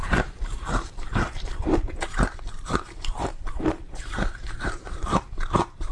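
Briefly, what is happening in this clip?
Hard ice chunks being bitten and chewed close to a clip-on microphone: a dense, continuous run of sharp cracks and crunches.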